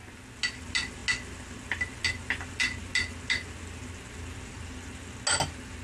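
Wooden spoon tapping a small glass bowl about ten times, roughly three light clinks a second, knocking turmeric out into the pan. A single louder clink comes near the end.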